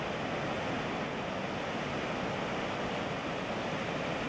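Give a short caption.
Dettifoss waterfall: a loud, steady rush of a large volume of falling water.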